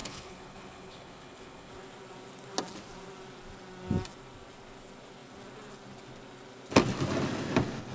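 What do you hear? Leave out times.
Honeybee colony inside a frameless Japanese hive, buzzing with a steady hum whose pitch wavers.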